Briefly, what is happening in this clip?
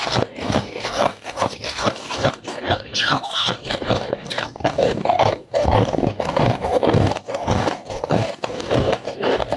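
A person biting and chewing white balls of ice, a continuous run of brittle, crackly crunches.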